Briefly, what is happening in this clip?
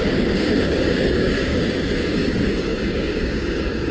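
Freight train of covered hopper wagons rolling past.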